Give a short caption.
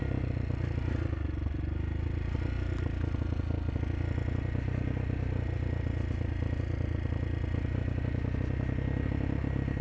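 2020 CSC TT250's single-cylinder four-stroke engine running as the motorcycle rides along a dirt track at low speed.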